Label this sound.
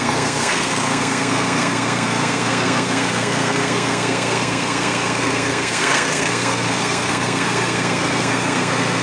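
chaff cutter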